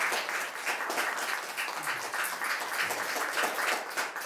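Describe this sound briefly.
Audience applause: dense, steady clapping that breaks out suddenly and keeps going.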